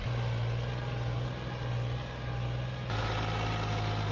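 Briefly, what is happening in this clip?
Mahindra Oja 3140 tractor's three-cylinder diesel engine running steadily under load while pulling a cultivator through the soil.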